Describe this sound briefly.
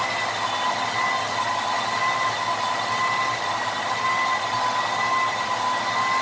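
A motor-driven machine running steadily: a high whine over an airy hiss, with no change in speed or pitch.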